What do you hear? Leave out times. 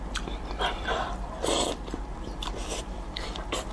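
Close-up chewing and lip-smacking of soft, sauce-coated lamb offal (brain and tripe), with wet squelches as gloved hands tear the pieces apart. Several louder wet clusters stand out among the steady run of small smacks.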